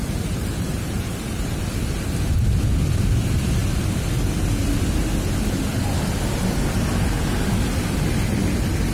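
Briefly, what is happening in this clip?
Thunderstorm.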